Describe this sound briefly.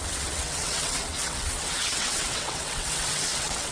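Wind buffeting the microphone outdoors.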